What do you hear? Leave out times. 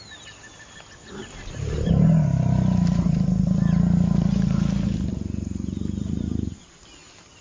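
Jaguar growling.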